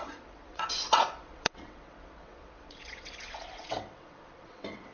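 Water being added to ground cucumber pulp in a stainless-steel mesh strainer over a steel bowl: a few short splashes and drips, with one sharp clink a little under two seconds in.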